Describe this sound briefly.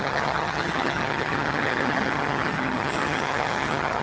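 Steady city street noise: passing road traffic with people's voices in the background.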